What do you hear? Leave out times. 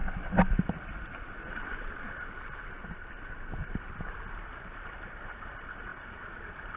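Water rushing steadily down a fibreglass water slide.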